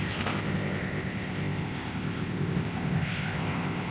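A small engine idling with a steady low throb, plus one sharp click about half a second in.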